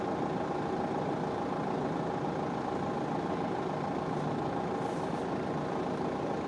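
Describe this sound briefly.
A steady mechanical drone with a held hum, unchanging throughout.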